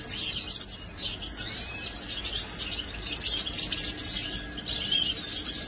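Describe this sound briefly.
European goldfinch hens in a wire cage calling: short, high chirps and twitters scattered throughout, some in quick runs.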